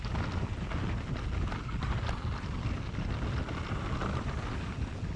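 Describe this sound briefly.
Wind rushing over the camera microphone on a moving mountain bike, over a steady low rumble of tyres rolling on a dirt trail.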